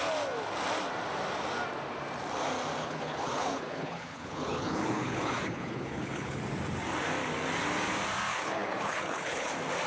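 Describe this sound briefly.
Barbarian monster truck's supercharged V8 engine revving hard and loud through its freestyle run. The pitch swings up and down.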